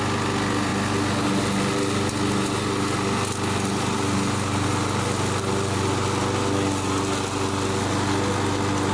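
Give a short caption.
Gas walk-behind rotary lawn mower's small engine running steadily.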